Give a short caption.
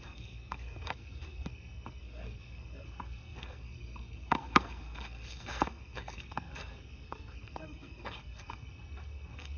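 Handball rally: sharp slaps of a rubber handball struck by hand and hitting the concrete wall and court.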